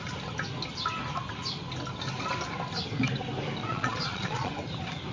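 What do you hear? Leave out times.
Coconut milk being made by hand: grated coconut squeezed in water in a metal bowl and the milk poured through a plastic strainer into a metal pot, with splashing and trickling.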